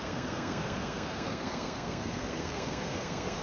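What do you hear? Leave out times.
Fast mountain stream rushing over and between boulders in white-water cascades: a steady, unbroken water noise.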